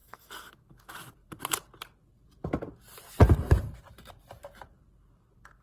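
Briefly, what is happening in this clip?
Handling noises of packaging and containers.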